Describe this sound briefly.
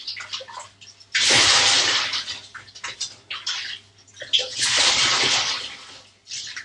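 Wet skeins of wool yarn dunked in and out of rinse water in a stainless steel sink: irregular splashing.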